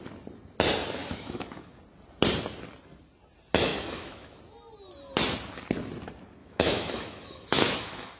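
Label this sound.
fireworks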